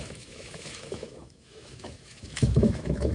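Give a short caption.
Canoe paddling: irregular splashes and knocks of the paddle in the water and against the hull.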